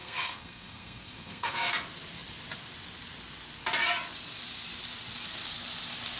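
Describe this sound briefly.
Peas, carrots and bean sprouts sizzling steadily on a hot flat-top griddle, with steel spatulas scraping and clinking against the griddle plate now and then.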